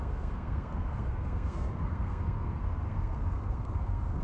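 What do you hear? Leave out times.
Steady, loud low-pitched outdoor rumble with no clear events in it.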